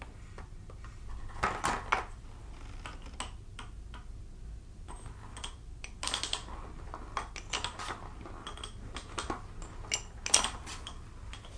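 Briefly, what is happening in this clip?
Sticks of blackboard chalk clicking and clinking against one another and on a wooden-framed chalkboard as they are stacked and handled, in irregular light taps with short stretches of scraping.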